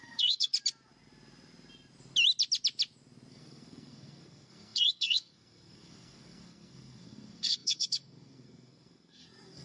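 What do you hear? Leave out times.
Songbird tutor recording of the kind used to train caged magpie-robins.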